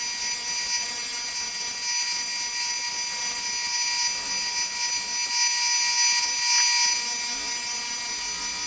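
Bench disc sander running with a steady whine, a thin sheet-metal blank held against the disc and ground to shape for a crankbait's diving lip, giving a high grinding hiss.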